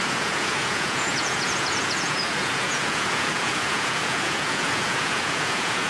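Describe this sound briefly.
Steady rush of a stepped waterfall cascading over rock ledges into a river pool.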